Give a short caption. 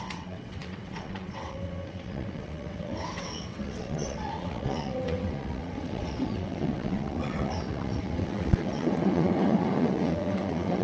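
Sanyo Electric Railway 5000 series electric train pulling away from a station, heard from inside a passenger car. The running rumble and wheel noise grow steadily louder as it picks up speed, with a few sharp clacks.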